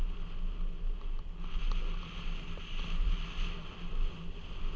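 Wind buffeting the microphone of a helmet-mounted camera, with a mountain bike's tyres running over a dirt trail at speed.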